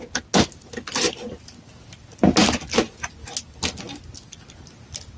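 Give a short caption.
Hands working parts on the sheet-metal back of a flat-screen TV panel: scattered light clicks and taps, with about five sharper knocks spread through.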